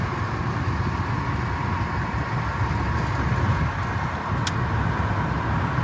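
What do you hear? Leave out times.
Steady road and engine noise heard inside the cabin of a moving car, a low rumble with tyre hiss.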